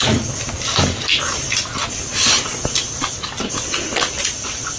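Eating sounds: chewing and lip smacks, a scatter of short sharp clicks, with fingers working rice on steel plates.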